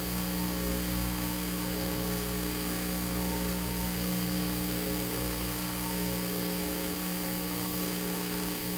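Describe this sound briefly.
Steady electrical mains hum, a low drone with a stack of overtones, with nothing else standing out over it.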